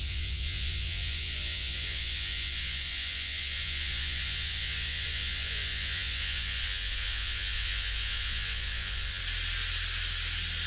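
Nissan Maxima's 3.5-litre V6 idling steadily just after a start, a low even hum under a strong steady hiss. The alternator is now charging after its wiring harness was repaired.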